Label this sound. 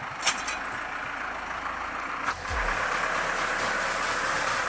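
tractor engine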